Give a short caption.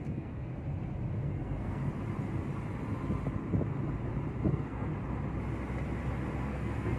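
Steady engine and road rumble of a car driving, heard from inside the cabin, with a few faint knocks.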